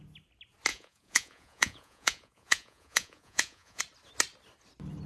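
A hand-held piece of dark chert struck sharply over and over: nine crisp clicks with a short ringing note, about two a second.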